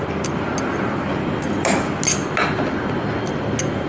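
A metal spoon clinking against drinking glasses while rabri is spooned in: faint light taps, then three sharper clinks close together about two seconds in.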